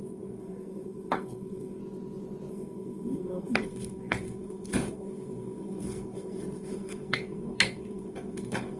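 A wooden handle knocking and clicking against a glass jar packed with pickled green peppers, about seven sharp separate clicks, as garlic cloves are pushed down among the peppers. A low steady hum lies underneath.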